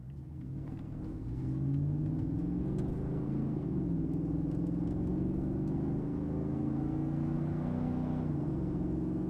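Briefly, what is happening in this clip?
Ford F-150's 5.0 V8, resonator deleted and running through a MagnaFlow muffler, heard from inside the cab under hard acceleration: the engine note climbs in pitch and drops back at each of three upshifts.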